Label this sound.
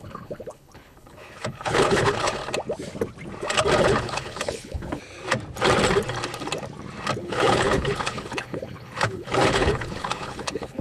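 outboard motor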